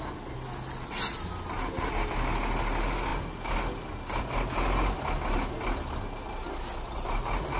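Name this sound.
truck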